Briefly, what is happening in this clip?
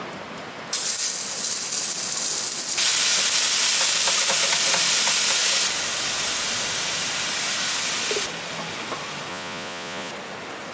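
Minced chicken sizzling as it fries in a pan, in several stretches whose loudness jumps abruptly up and down.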